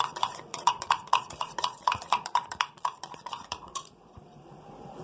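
A steel spoon whisking eggs in a stainless-steel tumbler, clinking against the metal about five times a second with a short ring on each strike. The beating stops about four seconds in.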